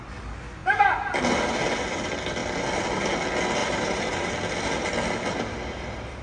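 A shouted parade word of command, then a feu de joie: a dense running crackle of ceremonial rifle blanks rippling along the ranks for about five seconds, played through a television.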